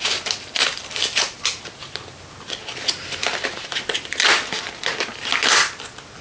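Scissors cutting open a parcel, a run of short snips and scrapes through tape and cardboard with packaging rustling. Two louder strokes come about four and five and a half seconds in.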